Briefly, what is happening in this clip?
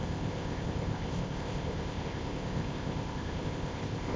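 Steady low machine hum with a constant low tone and no change in level.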